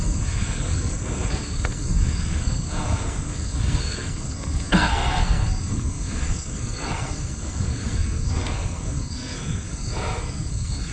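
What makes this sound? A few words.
breathing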